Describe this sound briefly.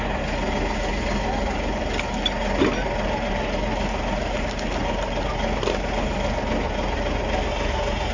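Heavy diesel earthmoving machinery running.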